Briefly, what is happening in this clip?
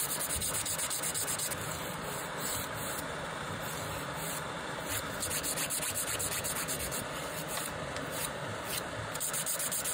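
Hand nail file rasping back and forth over fingernails in quick repeated strokes, smoothing and shaping the nail edges.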